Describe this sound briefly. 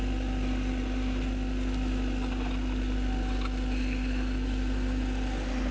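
Diesel engines of road-paving machinery running steadily.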